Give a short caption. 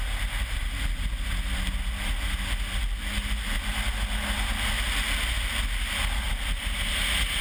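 Toyota RAV4's turbocharged 3S-GTE engine under hard driving on wet ice, its pitch rising several times, over a steady rush of water and slush thrown up by the tyres.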